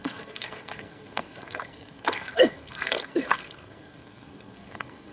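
Hands splashing and sloshing in a shallow pool of muddy water while groping for fish, in a run of short, uneven splashes that thins out after about four seconds.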